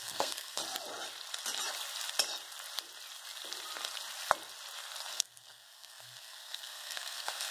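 Sliced onions sizzling in hot oil in a kadhai while a metal spatula stirs them, with occasional clicks and scrapes of the spatula on the pan; the onions are being stir-fried until translucent, not browned. The level dips about five seconds in and then slowly builds again.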